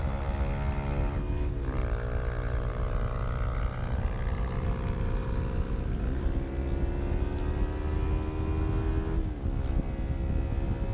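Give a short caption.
Yamaha YZF-R3's parallel-twin engine under way, accelerating up through the gears: the pitch climbs and drops back at each of several upshifts.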